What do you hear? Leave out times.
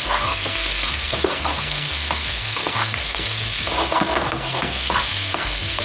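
Minced garlic sizzling steadily in melted margarine in a nonstick frying pan, stirred with a wooden spoon that scrapes and taps irregularly against the pan.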